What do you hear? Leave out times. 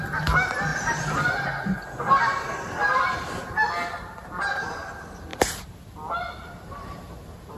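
Birds calling repeatedly, many short overlapping calls in quick succession, like a flock.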